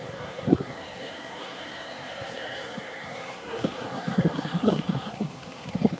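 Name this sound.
model airplane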